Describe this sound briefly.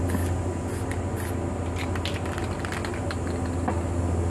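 Aerosol spray paint cans hissing in short bursts, broken by a few sharp clicks or knocks.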